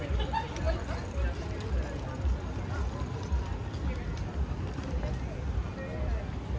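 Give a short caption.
Street ambience on a pedestrian street: scattered voices of passersby, over a low, irregular rumble on the microphone.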